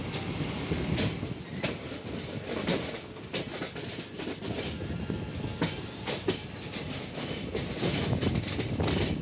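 Deccan Queen express rolling slowly out of the station, heard from an open coach door: wheels knocking irregularly over rail joints and points over a steady running rumble. A high wheel squeal rises over it about eight seconds in.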